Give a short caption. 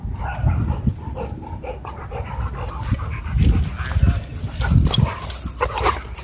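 Dogs wrestling at close quarters, among them a German Shorthaired Pointer: short yips, whines and barks over scuffling.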